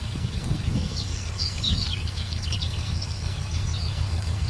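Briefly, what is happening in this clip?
Small birds chirping and singing throughout, over the low drone of an approaching diesel locomotive, a 3TE10M with 10D100 two-stroke opposed-piston engines, that grows steadily louder.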